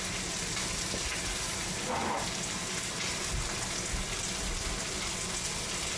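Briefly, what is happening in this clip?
Chicken thighs frying skin-side down in a stainless steel skillet: a steady sizzle with scattered small pops and crackles, and a few brief louder clicks. It is the fat rendering out of the skin as it browns and crisps.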